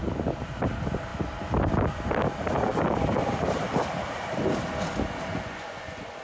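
DB Class 185 electric locomotive running light past at close range, its wheels knocking in quick succession over rail joints and points, loudest about two seconds in, with a steady hum beneath that fades as it moves away.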